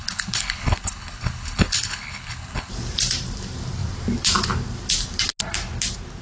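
Mustard and cumin seeds crackling in hot oil in a frying pan during a tempering, with irregular sharp pops about once a second.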